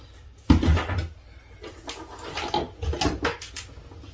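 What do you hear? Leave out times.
Plastic paint bottles being picked up and set down on a plastic-covered table: a handful of irregular knocks and clunks.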